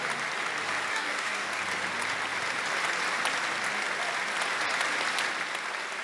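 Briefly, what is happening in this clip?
Theatre audience applauding: dense, continuous clapping from a large crowd that holds steady throughout.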